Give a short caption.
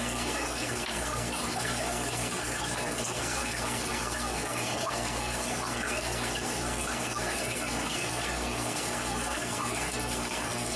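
Aquarium filter running: a steady trickle and splash of water over a low, pulsing hum.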